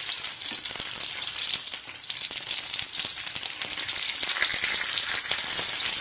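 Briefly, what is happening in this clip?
Masala-coated Indian mackerel shallow-frying in hot oil on a dosa griddle, sizzling steadily while the pieces are turned over with a metal spatula.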